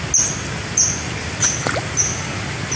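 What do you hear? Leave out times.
A small animal chirping.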